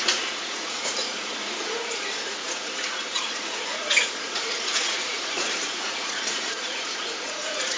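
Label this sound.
squeak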